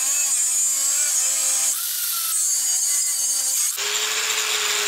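Angle grinder with a cut-off disc cutting through a steel bar: a high-pitched whine whose lower tones waver as the disc bites into the metal. About four seconds in, the disc comes off the bar and the grinder runs at one steady pitch.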